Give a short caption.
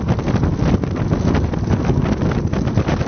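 Wind buffeting the microphone of a bike-mounted camera on a fast road-bike descent, with a steady low rumble and constant small rattling knocks from the bouncing homemade mount.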